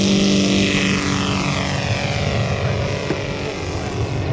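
Saito three-cylinder four-stroke radial engine of a scale RC Deperdussin model running at full throttle through the takeoff. Its pitch drops slightly as it passes, and the sound fades as the model climbs away.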